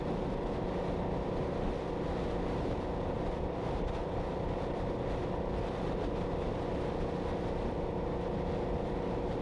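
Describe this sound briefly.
Kenworth W900A's Detroit Diesel 12V71 two-stroke V12 running steadily at highway cruise while pulling a 40 ft container, its drone holding an even pitch and level.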